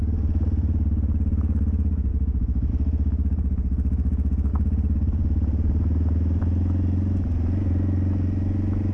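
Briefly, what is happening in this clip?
Motorcycle engine running steadily on a dirt track, its note rising and falling gently with the throttle.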